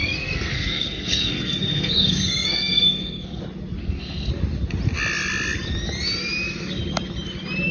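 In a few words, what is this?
cow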